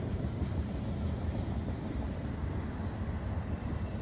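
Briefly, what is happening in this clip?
Freight cars of a manifest train (tank cars, covered hoppers and lumber flatcars) rolling past: a steady rumble and clatter of steel wheels on the rails that swells and eases slightly as cars go by.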